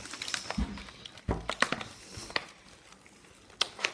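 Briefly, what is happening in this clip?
Plastic toy parts and packaging being handled.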